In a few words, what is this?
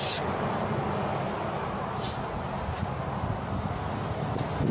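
spray can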